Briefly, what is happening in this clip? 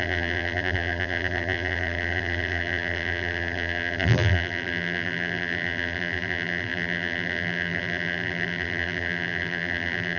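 Formula 3 single-seater engine idling at low revs, heard from on board the car.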